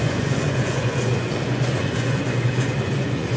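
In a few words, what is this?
train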